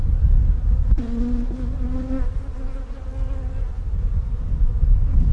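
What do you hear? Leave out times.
Honeybees buzzing around an open hive as frames are lifted out, a dense steady drone with wavering tones from bees flying close by. Underneath there is a low rumble, and a few light knocks come from the frames being pried loose.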